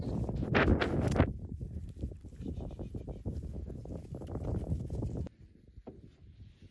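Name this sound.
sheep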